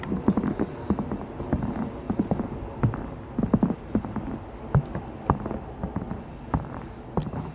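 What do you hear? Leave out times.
Footsteps crunching in snow, a run of short uneven crunches at walking pace.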